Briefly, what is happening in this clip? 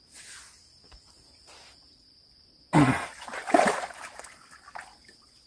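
A man's heavy, breathy exhalations and short grunts with a falling pitch, in bursts, as he strains in waist-to-neck-deep water to pull out a snapper jammed between submerged logs.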